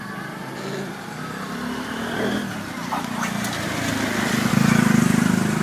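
A motor vehicle's engine running and growing louder as it approaches, loudest near the end.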